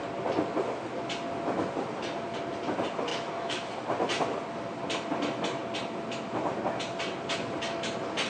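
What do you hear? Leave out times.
Fukuoka City Subway 1000N-series train running at steady speed, heard inside the carriage: a continuous running rumble with a steady whine, and frequent clicks of the wheels passing over rail joints.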